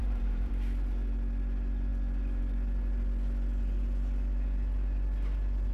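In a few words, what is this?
bus engine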